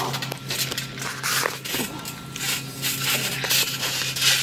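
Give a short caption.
Scuffing and scraping of wrestlers moving, kicking and landing on a trampoline mat, with irregular sharp knocks and crackles over a steady low hum.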